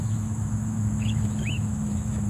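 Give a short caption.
Insects droning steadily on one high pitch, with several short, high bird chirps scattered through, over a low steady rumble.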